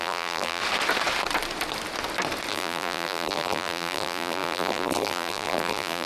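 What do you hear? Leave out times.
Rain falling in a forest.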